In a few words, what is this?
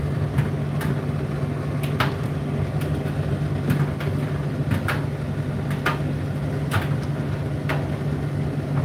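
tumble dryer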